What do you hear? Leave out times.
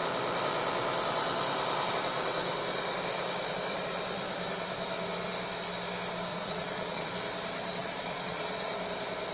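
Plastic granule-making line (extruder with strand pelletizer) running steadily.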